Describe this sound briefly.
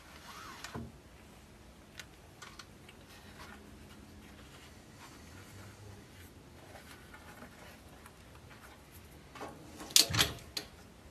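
Hand-stitching leather: faint rubbing and rustling as thread is drawn through the leather and the hands work the seam, with scattered small clicks.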